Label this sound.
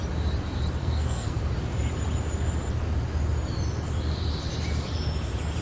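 outdoor ambience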